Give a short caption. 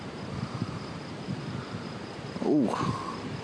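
Crickets chirping steadily in a fast, even pulse over a faint hiss.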